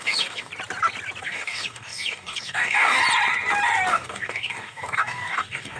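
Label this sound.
chicken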